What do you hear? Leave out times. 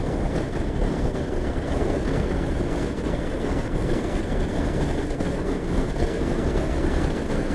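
Royal Enfield Hunter 350's single-cylinder engine running steadily at road speed, heard from the rider's seat together with the rush of wind on the microphone.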